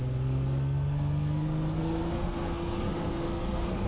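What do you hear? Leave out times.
Turbocharged 1.5JZ inline-six engine in a BMW E46 M3, heard from inside the cabin while driving.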